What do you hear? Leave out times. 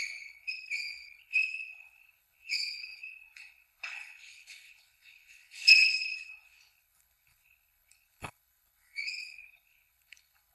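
Chalk squeaking on a blackboard during handwriting.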